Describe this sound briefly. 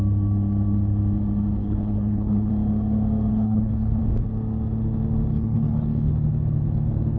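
Triumph Tiger 800 XCA's inline three-cylinder engine running under way, its pitch rising and falling gently with the throttle.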